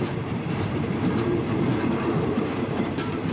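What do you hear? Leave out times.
Passenger coaches of a departing train rolling past on the rails, wheels clicking over the rail joints.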